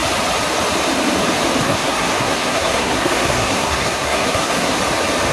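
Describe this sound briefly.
WashTec EasyWash rollover car wash gantry running its drying fans: a steady, loud rush of blown air as the gantry moves along its rails over the car.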